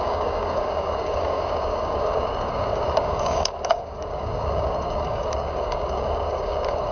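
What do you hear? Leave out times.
Steady mechanical hum and rattle of a bicycle ride picked up by a camera mounted on the bike, with low road rumble and a few brief dips and clicks.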